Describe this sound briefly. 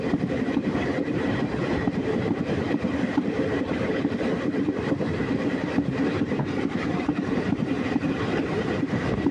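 Express passenger train running at speed, heard from a coach window: a loud, steady rush of wheels on the track with a dense, continuous rattle.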